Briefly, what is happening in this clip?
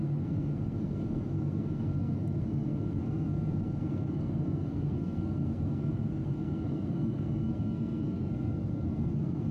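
Steady in-cabin noise of a Boeing 777-200ER airliner in flight, heard beside the wing: a deep, even rumble of turbofan engine and airflow with a steady high whine over it.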